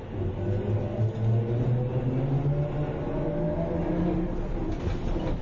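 Ikarus 280.94 articulated trolleybus's electric drive whining as it accelerates, the whine rising steadily in pitch over a few seconds, then fading into running rumble with a few light knocks near the end.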